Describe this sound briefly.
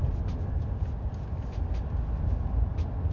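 Inside the cab of a Chevy 2500 HD pickup with the 6.6 L L8T gas V8, towing at highway speed: a steady low engine drone mixed with tyre and wind noise. The truck is starting up a grade in tow/haul mode and losing speed, still in its high gear without a downshift.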